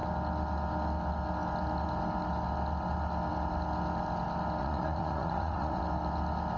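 Demolition derby car engine idling steadily, with no revving.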